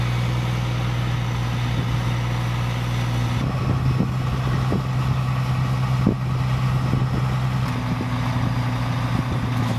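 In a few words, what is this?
tracked plow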